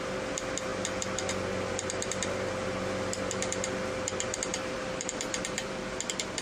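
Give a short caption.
Vintage Sankyo Model 412 electric flip-number alarm clock.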